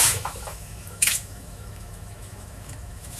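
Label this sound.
running water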